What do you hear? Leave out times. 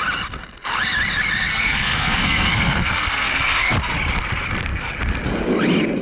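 Arrma Kraton 6S RC monster truck running, heard from on board: its brushless motor and geared drivetrain whine, rising and falling in pitch with the throttle, over tyre noise on pavement and dirt.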